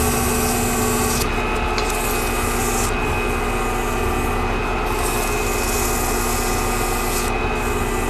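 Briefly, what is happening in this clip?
Sandpaper held against a cast acrylic duck call blank spinning on a small benchtop lathe: a steady hissing rub over the hum of the lathe's motor. The paper lifts off briefly several times.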